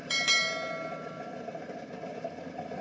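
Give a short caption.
Rice combine harvester's engine running steadily as the machine cuts through the paddy.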